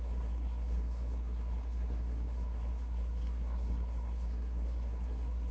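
A steady low hum with a ladder of fainter, higher steady tones above it, unchanging in level.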